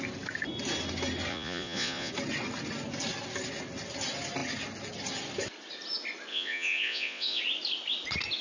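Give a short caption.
Water trickling and gurgling out of a miniature hand pump's hose into a toy tanker, with small drips and splashes.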